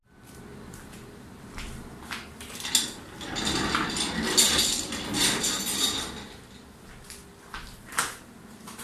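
Household handling sounds: light clicks, knocks and clatter of objects being moved about, with a busier stretch of rustling and clatter in the middle and a dull thump near the end.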